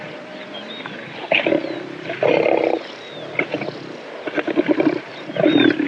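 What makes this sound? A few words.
lion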